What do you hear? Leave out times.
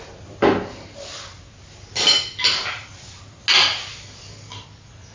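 Hard metallic clinks and knocks as parts of an Optimum OPTIsaw SP 13V bandsaw are handled and fitted, the saw not running: about five separate knocks.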